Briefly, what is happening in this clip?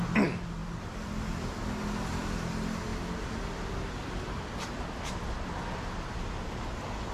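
City street traffic: car engines running and passing over a steady low rumble.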